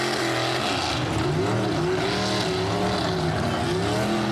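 Mud truck's engine revving hard under load as it pushes through deep mud, its pitch rising and falling several times.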